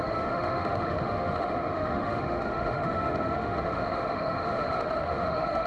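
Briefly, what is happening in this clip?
Motorcycle cruising at highway speed: a steady engine drone under heavy wind and road noise.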